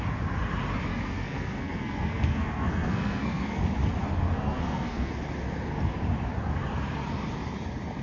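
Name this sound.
freight train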